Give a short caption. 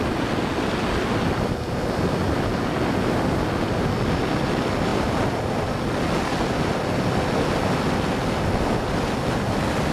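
Wind rushing over the microphone of a camera mounted on a foam RC plane in flight: a loud, steady roar of air noise. A faint high whine from the plane's motor comes and goes.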